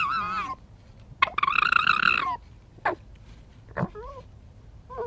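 Red fox screaming: two long, wavering, high calls of about a second each, then two shorter calls near the end.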